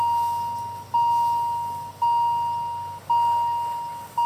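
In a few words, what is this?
crossing bell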